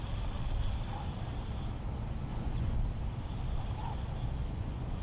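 Wind on the microphone, a steady low rumble, with a faint high hiss that fades out about half a second in.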